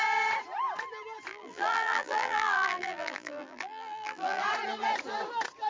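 A crowd shouting and cheering together in loud, long calls, with hand claps throughout.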